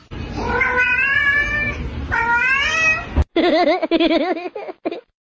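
A cat meowing several times, each call rising in pitch. About three and a half seconds in, it switches to a lower, wavering cry in quick pulses that lasts about a second and a half.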